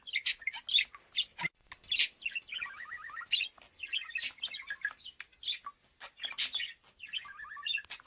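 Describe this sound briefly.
Male budgerigar warbling: a long, busy run of chirps, chatter and clicks.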